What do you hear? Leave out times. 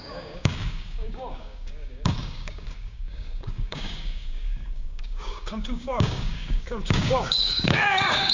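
Basketball dribbled rapidly and hard on a hardwood gym floor, a long run of quick bounces in a large hall, with short high squeaks in between.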